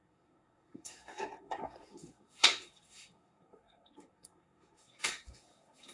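Kitchen handling sounds: a few light clicks and knocks of a small bottle and a cabinet as vanilla is fetched, opened and poured. The sharpest click comes about two and a half seconds in, and another about five seconds in.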